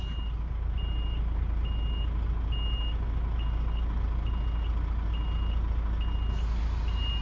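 Diesel truck tractor running at idle while its reversing alarm beeps a single high tone about once a second as it backs up. A steady hiss comes in near the end, in step with the air suspension being raised.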